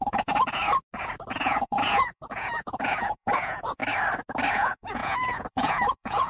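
White-breasted waterhen calling: a loud, rapid run of croaking 'ruak-ruak' calls, one after another with only brief gaps.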